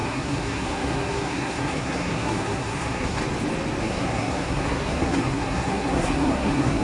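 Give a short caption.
Yurikamome 7300-series rubber-tyred automated train running, heard from inside the car: a steady rumble of tyres and running gear.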